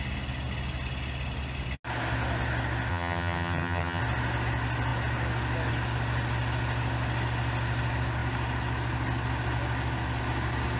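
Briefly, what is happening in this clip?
Mobile crane's diesel engine idling steadily, a low even hum.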